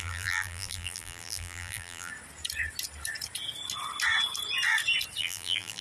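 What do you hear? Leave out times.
Birds chirping in short, scattered calls over a faint low rumble.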